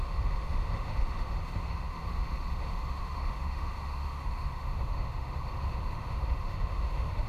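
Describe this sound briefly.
Motorcycle engine running steadily while riding, with a constant low rumble.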